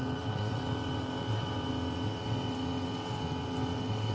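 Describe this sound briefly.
Bombardier CRJ-900's rear-mounted GE CF34-8C51 turbofans at climb power, heard inside the cabin: a steady low drone under a high steady whine.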